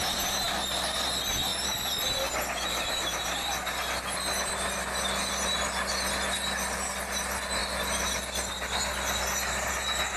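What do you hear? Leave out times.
Caterpillar D8H crawler tractor pulling a deep plough: its six-cylinder diesel runs steadily under load over the squeal and clank of its steel tracks.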